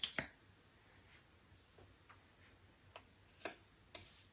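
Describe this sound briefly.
Slime being worked by hand, giving scattered sharp clicks and pops.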